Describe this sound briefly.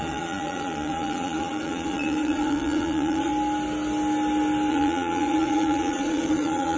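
Window-cleaning robot's suction fan whining steadily while it holds itself on the wall.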